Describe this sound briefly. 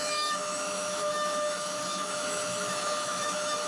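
CNC router spindle whining steadily while its bit carves a relief pattern into a wooden board, with the rough rasp of the cutter in the wood underneath.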